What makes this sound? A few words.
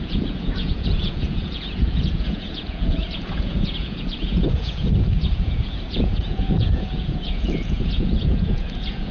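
wind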